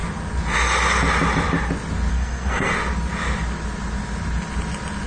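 A man's breath pushed out hard into the microphone about half a second in, then two shorter breaths a couple of seconds later, over a low steady hum.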